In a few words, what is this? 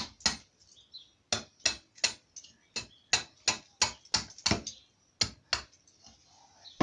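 hatchet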